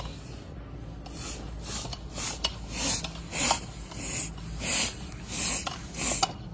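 Bicycle hand pump worked in quick strokes, each stroke a short rush of air, about one every two-thirds of a second, starting about one and a half seconds in. The inner tube is being inflated to find its puncture.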